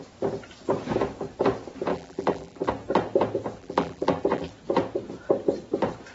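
Writing with a pen or stylus: a run of faint, short taps and scratches, about three to four a second, that stops near the end.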